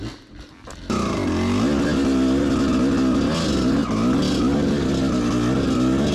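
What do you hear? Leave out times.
Two-stroke dirt bike engine revving in short blips.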